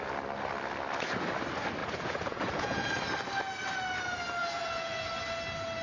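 Helicopter crash: a rough clattering noise with several knocks for about three seconds. Then a steady high-pitched whine starts, sags a little in pitch and holds.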